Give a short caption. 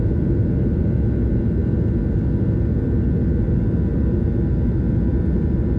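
A Boeing 737-800's two CFM56 turbofan engines at full takeoff power, heard from inside the cabin over the wing during the takeoff roll. A steady, loud low rumble runs under a steady whine.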